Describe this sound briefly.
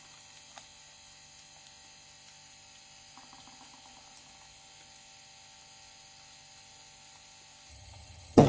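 A steady low electrical hum with a few faint taps.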